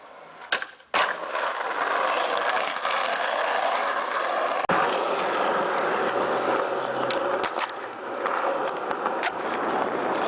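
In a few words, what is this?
skateboard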